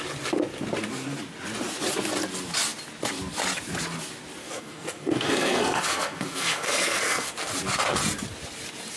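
Cloth wiping and rubbing over a motorcycle's aftermarket exhaust silencer, working penetrating lubricant over the metal, in irregular strokes that grow louder in the second half, with a few light knocks as the silencer is handled.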